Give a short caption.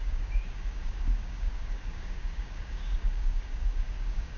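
Wind buffeting a chest-mounted action camera's microphone: a steady, fluctuating low rumble, with a few faint short chirps.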